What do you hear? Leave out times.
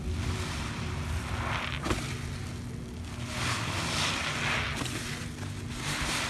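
A sponge soaked in foamy Pine-Sol lather being squeezed and kneaded by hand in a plastic bucket.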